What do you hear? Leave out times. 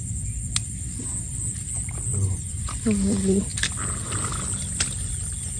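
Leafy herb stems picked by hand, heard as scattered short sharp snaps, over a steady high-pitched insect trill and a low rumble.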